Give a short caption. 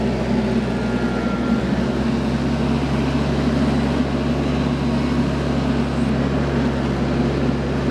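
TYM T474 compact tractor's diesel engine running steadily at working throttle.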